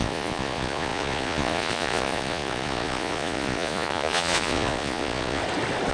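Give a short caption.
Shallow rocky creek rushing over stones, a steady water noise.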